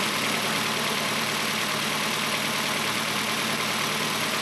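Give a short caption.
2006 Nissan Altima engine idling steadily with its number four cylinder dead, not firing.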